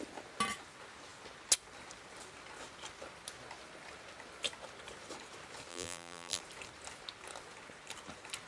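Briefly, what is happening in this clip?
Close-up eating sounds: chewing and mouth noises while frog stew is eaten by hand, with several sharp clicks against the steel serving tray.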